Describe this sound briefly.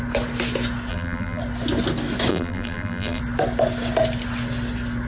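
Steady low hum of room noise.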